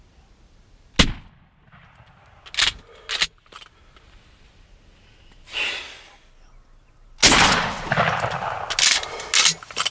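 A single sharp shotgun shot fired inside a hunting blind about half a second in, followed by a couple of smaller clicks. Later, a longer loud flurry of rustling and knocks lasting about two seconds.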